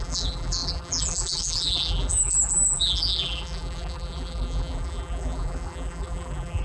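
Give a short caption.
Birds singing: a run of about ten short falling high notes.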